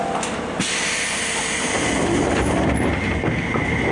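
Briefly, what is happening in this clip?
Seibu 2000 series commuter train standing at a platform.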